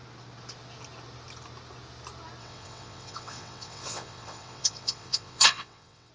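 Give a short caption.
Close clicks and taps of quail eggs being cracked and peeled by hand, over a steady low hum.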